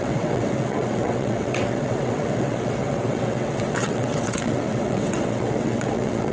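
A few light, sharp clicks and taps of a glass test tube and small lab items handled by gloved hands, over a steady hum of laboratory equipment.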